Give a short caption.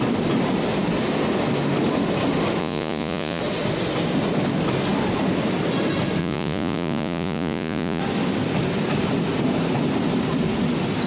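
Chennai MRTS suburban electric train running along the station platform, a steady rumble with wheels clattering over the rails.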